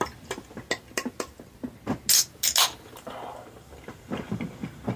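A run of light ticks, then a carbonated energy drink can being cracked open: two sharp hissing bursts about half a second apart as the tab breaks the seal, followed by a faint fizz.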